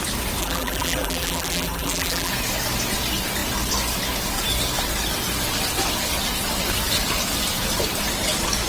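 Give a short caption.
Steady rush of running water from a garden water feature.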